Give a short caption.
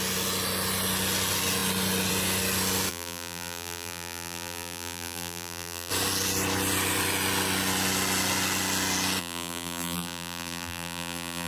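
Tractor diesel engines running hard under load in a tochan, a tractor tug-of-war.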